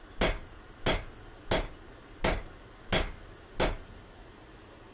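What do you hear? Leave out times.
Hand hammer striking red-hot steel on an anvil while forging a tent peg, each blow with a short metallic ring.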